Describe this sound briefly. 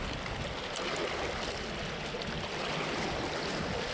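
Wind buffeting the microphone over water washing against the rocks of a jetty, a steady rough rushing with gusty low rumble.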